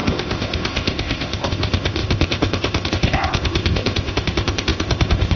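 A small engine running with a rapid, even chugging of about ten beats a second.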